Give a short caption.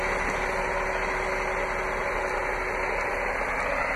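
A Jeep Cherokee's 3.2-litre Pentastar V6 idling: a steady hum with a faint constant whine.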